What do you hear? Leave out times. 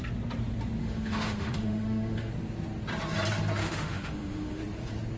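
Hyundai wheeled mini excavator's diesel engine running while it digs, its note rising and falling under load, with several sharp knocks from the bucket working the soil.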